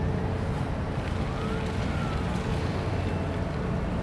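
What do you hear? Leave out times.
Steady low rumble and hum of a large container ship passing close by, mixed with wind on the microphone.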